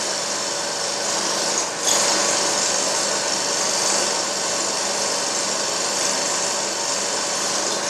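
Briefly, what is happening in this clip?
Steady mechanical whirring and hiss with a faint steady hum underneath, broken by three brief clicks.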